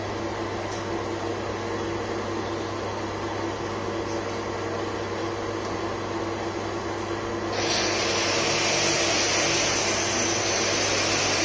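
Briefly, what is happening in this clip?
Manual lathe running with a steady motor and gear hum.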